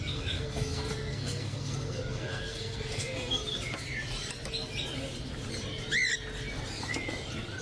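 Caged songbirds chirping in short, scattered calls over a steady low hum, with one louder sweeping call about six seconds in.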